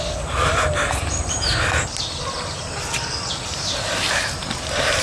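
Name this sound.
breathing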